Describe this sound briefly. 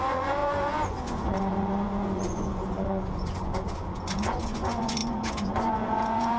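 Rally car's engine heard from inside the cabin, revving hard up through the gears with quick upshifts. It drops off for corners and pulls again, several times over.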